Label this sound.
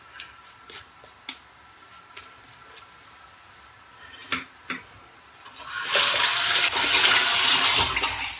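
water tap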